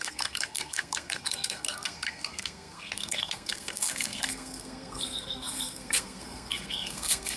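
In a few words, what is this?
chopsticks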